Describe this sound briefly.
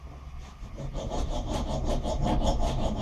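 Coarse hand file rasping back and forth across a quarter-inch aluminium round rod clamped in a vise.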